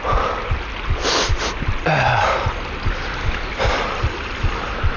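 A man's heavy breathing: a sharp gasp about a second in, then a short sigh falling in pitch. Soft regular thumps come about two or three times a second throughout.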